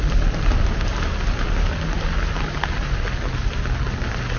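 Heavy rain falling, with many individual drops ticking close by over a steady low rumble.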